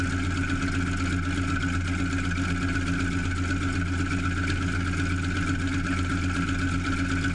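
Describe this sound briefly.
Wright R-1820 nine-cylinder radial engine of a 1945 FM-2 Wildcat fired by a shotgun-cartridge (Coffman) starter.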